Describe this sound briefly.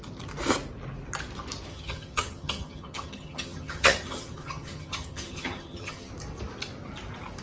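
Eating sounds of someone biting into and chewing a burger, with many scattered sharp clicks and crinkles.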